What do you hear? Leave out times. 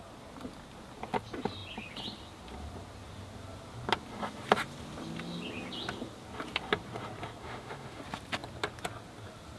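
Scattered clicks and knocks of hands and tools on metal and plastic parts as a scooter carburetor is pushed into its intake manifold and the manifold bolts are started, a few of them sharper and louder than the rest.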